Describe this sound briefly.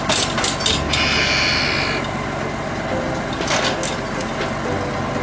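Tractor engines working field implements.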